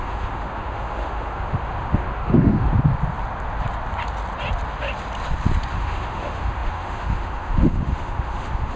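Wind and handling rumble on a handheld phone microphone while walking over grass, with a few short, low sounds, the loudest about two and a half seconds in and again about seven and a half seconds in.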